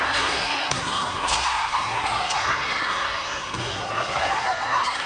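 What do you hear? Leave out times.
Volleyball rally in a gymnasium.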